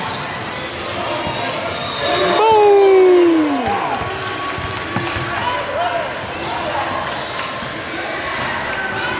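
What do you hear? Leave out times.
Live gym sound of a youth basketball game: a basketball bouncing on the hardwood court, with players and spectators calling out in a large echoing hall.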